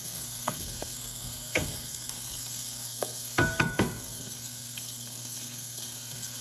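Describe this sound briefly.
Bacon and diced onions sizzling in a cast-iron skillet over high heat while a wooden spatula stirs and scrapes through them.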